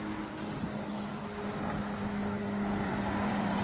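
Engine noise from a motor vehicle outdoors, a steady low hum over a rushing background that slowly grows louder.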